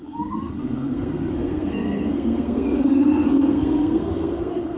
Soundscapes > Urban
final tram 31
finland, tram, hervanta